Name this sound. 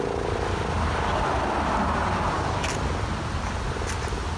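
siren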